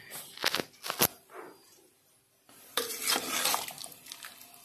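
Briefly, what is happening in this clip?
Metal ladle scraping and clinking against a metal cooking pot while stirring and lifting a thick pork stew.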